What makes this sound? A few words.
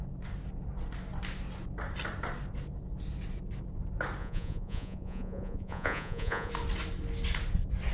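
table tennis ball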